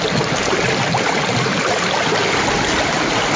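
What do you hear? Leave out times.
Steady trickling of running water, as from a small stream.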